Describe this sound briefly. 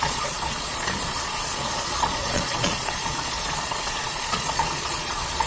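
Hot oil sizzling and bubbling quietly around a rosette of khvorost dough deep-frying in a saucepan, with scattered faint clicks.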